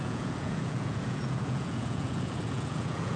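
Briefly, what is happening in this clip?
Steady rumble of dense motorcycle traffic, many motorbikes running together.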